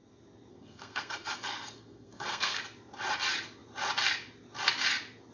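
Kitchen knife slicing through an onion on a cutting board: a run of short cutting strokes, roughly one or two a second, each ending on the board, as the onion is diced finely.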